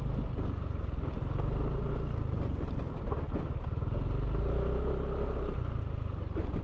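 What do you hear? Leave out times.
Steady motor noise over a low rumble.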